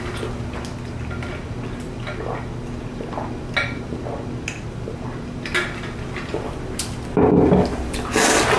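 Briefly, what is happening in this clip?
Boiled crawfish being cracked, peeled and eaten by hand: scattered sharp shell cracks and clicks with wet sucking and chewing.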